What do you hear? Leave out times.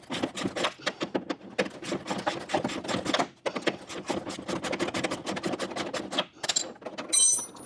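Hand ratchet clicking in quick strokes as a lower fender bolt is worked out against a broken spring-steel backing clip.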